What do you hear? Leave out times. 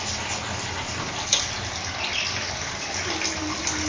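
Steady running, splashing water for the budgies' bath.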